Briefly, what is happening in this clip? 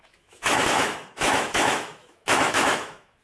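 Pistol fired in fast strings of shots during an IPSC stage run. Each shot is sharp with a short fading tail, and there are brief pauses between strings.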